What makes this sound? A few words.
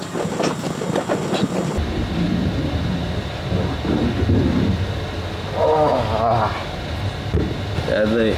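human voice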